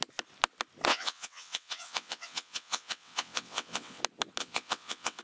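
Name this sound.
wood chopping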